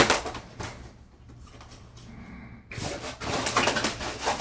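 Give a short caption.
Kittens clambering over fabric, their claws scratching and rustling on the cloth in two long stretches with a short lull between them.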